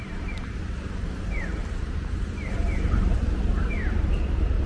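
Japanese pedestrian crossing signal chirping while the walk light is green, a single falling 'piyo' answered by a double 'piyo-piyo' from the far side, alternating over and over. Road traffic runs steadily underneath and grows louder about three seconds in.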